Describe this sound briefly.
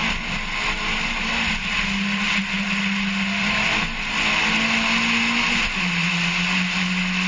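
Race car engine heard onboard, running hard under load, its note stepping up and down a few times through the corners, with steady road and wind noise.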